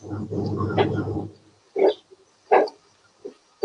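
A faint, distorted human voice over a video-call connection: a low, buzzy sound for about a second and a half, then three short syllables.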